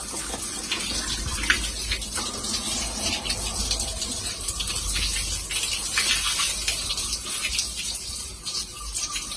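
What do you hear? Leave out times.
Garden hose spraying water onto a foam filter sponge from a fish tank pump filter, washing the trapped gunk out of it.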